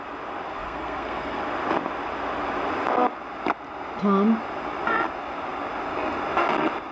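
RadioShack 20-125 portable radio scanning as a ghost box: a steady hiss of static, broken by short clicks and brief chopped fragments of broadcast voices as it jumps from station to station.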